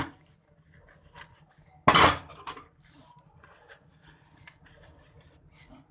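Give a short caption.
Stainless-steel spoons, strainers and a ladle clattering against each other and the steel sink as they are washed by hand, in about five short bursts with quiet between.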